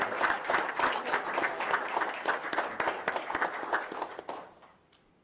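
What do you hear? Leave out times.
Applause from a small group of people, with separate claps distinct and one clapper close by.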